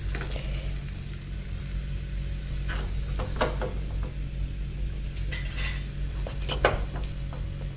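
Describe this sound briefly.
Urad dal, cumin seeds and curry leaves sizzling in hot ghee in a small pan as a tempering, with a metal spoon stirring and clicking against the pan again and again.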